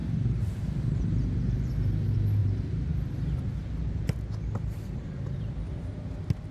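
Sharp thuds of a football being struck, one about four seconds in and two close together near the end, over a steady low rumble.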